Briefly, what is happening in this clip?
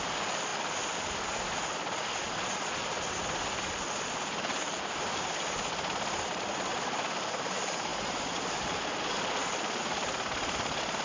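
Sikorsky VH-3 Sea King helicopter idling on the ground with its turbine engines running: a steady high whine over a constant rushing noise.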